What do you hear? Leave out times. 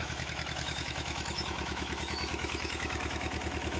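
Massey Ferguson tractor's diesel engine running steadily as the tractor drives toward the listener, growing gradually louder as it comes closer.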